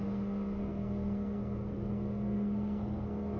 Teignmouth, UK - Teignmouth Beach.
Teignmouth beach at the entrance to the Teign Estuary. Recorded with a Zoom H2N recorder and Rycote windshild. Sounds of the sea, a fishing boat and dogs barking.